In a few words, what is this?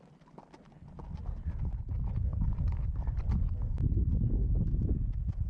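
horse hooves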